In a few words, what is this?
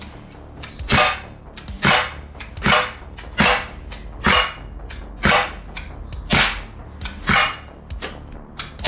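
air pistol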